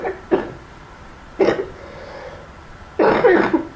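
A girl coughing behind her hand: several short coughs spread through a few seconds, the last one longer and voiced.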